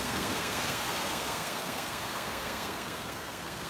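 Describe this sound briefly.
Small sea waves breaking and washing up a sandy shore.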